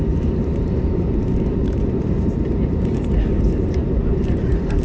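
Cabin noise inside an Airbus A320neo: a steady low rumble from the engines and airflow, with scattered small clicks and rattles from the cabin fittings.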